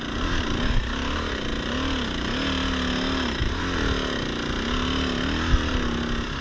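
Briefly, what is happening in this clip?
Dirt bike engine running and revving on the move, its pitch rising and falling with the throttle, with knocks and clatter from the bike over a rough trail.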